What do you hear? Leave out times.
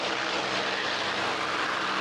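Mustang-style propeller aircraft taking off at full power.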